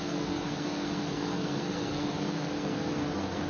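Hot oil in a steel kadai sizzling steadily as balls of eggless maida cake dough deep-fry, with a steady low hum underneath.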